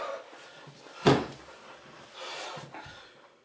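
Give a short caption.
A person snoring with their head down on a table.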